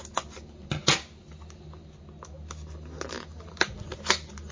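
Steel scissors snipping through the paper seal sticker on a cardboard earbuds box: several sharp snips, the loudest about a second in, with cardboard rustling and a couple more clicks near the end as the box flap is worked open.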